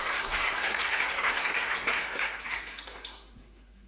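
Audience applauding, the clapping dying away about three and a half seconds in.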